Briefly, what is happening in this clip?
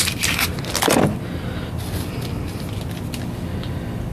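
Crinkly candy-bar wrapper rustling as it is handled.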